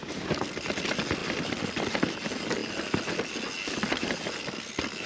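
Mountain bike rattling down a rough dirt trail: tyres running over roots and rough ground, with a dense, irregular clatter of knocks and clicks from the bike.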